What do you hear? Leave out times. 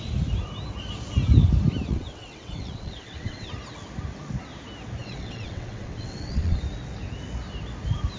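A flock of large green parrots calling, many short chirps and squawks overlapping. A few low rumbles on the microphone.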